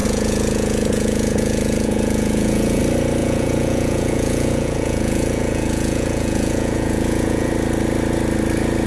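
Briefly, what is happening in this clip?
Small single-cylinder Briggs & Stratton engine on an old Snapper rear-engine riding mower, running steadily after starting.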